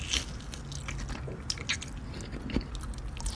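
Close-up bites into and chewing of a thick cased sausage topped with cheese sauce: a dense run of sharp, crisp clicks from the casing and wet mouth sounds.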